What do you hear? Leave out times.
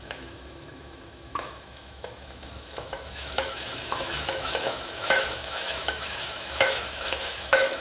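Wooden spatula stirring and scraping sliced onions frying in oil in a pressure cooker pot, the onions sizzling.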